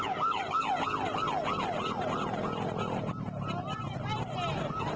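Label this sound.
police siren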